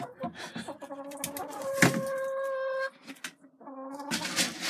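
Brown hens calling with long, drawn-out moaning notes, hungry and waiting to be fed. A sharp knock comes about two seconds in and a short burst of noise near the end.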